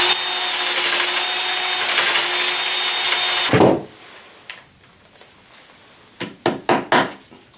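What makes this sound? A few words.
drill, hammer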